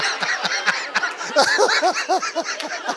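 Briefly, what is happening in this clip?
A congregation laughing: many voices chuckling and laughing at once, overlapping throughout.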